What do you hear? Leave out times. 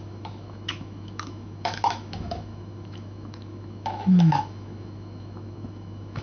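Scattered light clicks and scrapes of a metal spoon against a plastic yogurt cup.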